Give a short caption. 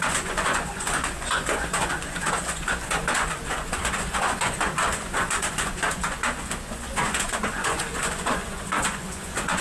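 Irregular short rustles and light taps of hair being combed and handled with a plastic comb, over faint bird cooing in the background.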